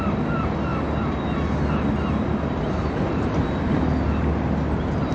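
A large cruise ship passing close by, its low steady rumble filling the river air. Over it a bird gives a quick run of short chirping calls, about three a second, which fade out about two seconds in.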